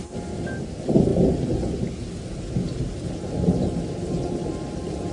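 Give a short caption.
Heavy rain pouring down, a dense steady rush with deep rumbling swells a couple of times.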